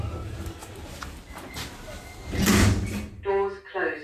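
Lift car doors shutting with a single loud thud a little under three seconds in, with a faint low hum from the lift before it and a click at the start.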